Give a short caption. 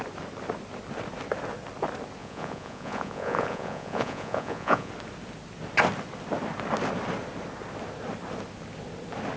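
Footsteps on an outdoor path at a walking pace, with clothing rustle.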